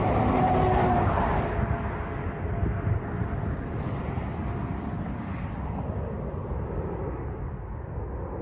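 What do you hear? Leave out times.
Boeing 747-400F jet engines on final approach, a steady rumble, mixed with road traffic.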